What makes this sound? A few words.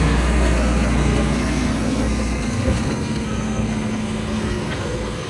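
tractor engine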